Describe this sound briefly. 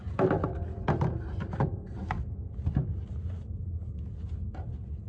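Unboxing handling noise: a cloth drawstring dust bag and its cardboard box being lifted and moved about.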